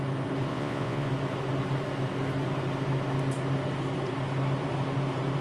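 Steady mechanical hum of a fan, a low drone with a few fainter steady tones above it. A faint tick comes about three seconds in.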